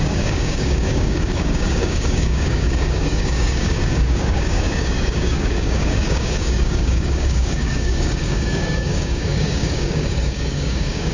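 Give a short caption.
Freight train cars rolling past close by.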